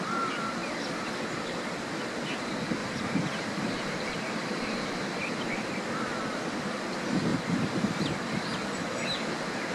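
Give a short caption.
Outdoor ambience.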